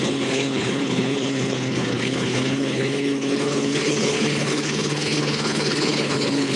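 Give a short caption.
Competition pulling tractor's diesel engine running flat out under load as it drags the weight sled.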